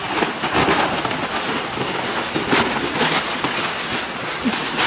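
Camping gear being handled and set up: a steady rustling with three sharp clacks, about two seconds apart.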